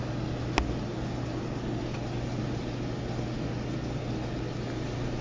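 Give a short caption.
Outdoor air-conditioner condenser unit running with a steady hum.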